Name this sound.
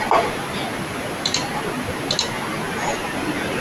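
computer mouse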